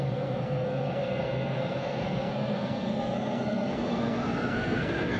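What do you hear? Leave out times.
Boeing 717-200's two rear-mounted Rolls-Royce BR715 turbofans running as the jet taxis, a steady jet hiss.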